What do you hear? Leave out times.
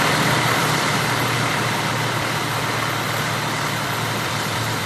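A vehicle engine idling steadily, a low hum under an even hiss.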